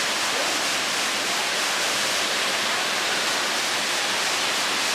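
Waterfall: water falling onto rocks in a steady, loud, unbroken rush.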